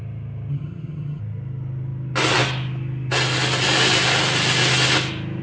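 Arc welding: a brief burst of crackling, hissing arc noise, then a longer weld of about two seconds, over a steady low hum.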